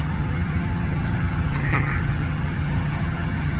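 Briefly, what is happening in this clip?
Crawler crane's engine running steadily under load as it hoists a mechanical rock grapple, with a faint shifting whine and metallic clanks.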